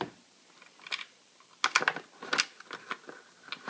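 Light plastic clicks and rattles of bulb sockets and wiring being handled against a plastic tail light housing, as a socket is pushed into its slot and twisted to lock. There are several short, irregular clicks, with a quieter gap in the first second.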